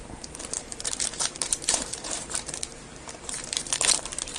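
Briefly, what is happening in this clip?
Foil wrappers of Panini Donruss Optic basketball card packs being crinkled and torn open by hand.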